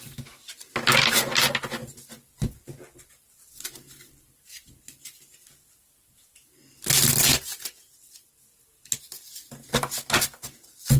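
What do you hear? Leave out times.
A deck of oracle/tarot cards being shuffled and handled: a series of short shuffling and riffling bursts with pauses between.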